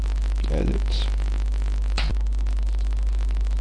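Steady mains hum and static buzz from the microphone line, with one short sharp click about two seconds in.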